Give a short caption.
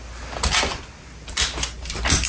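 A few sharp clicks and scuffs of a small dog's claws and paws as it moves about and scrambles up onto a bed, over a low room hum.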